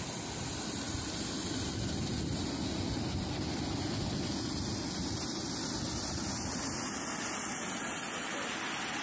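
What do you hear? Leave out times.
Rough sea surf washing steadily onto a sandy beach.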